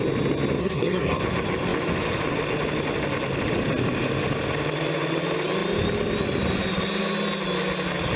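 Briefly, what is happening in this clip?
Electric motors and propellers of an FPV multirotor drone, heard through its onboard camera: a buzzing hum whose pitch keeps rising and falling with the throttle.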